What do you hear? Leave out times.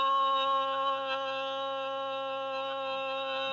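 A woman's voice holding a sustained 'ah' on one steady pitch.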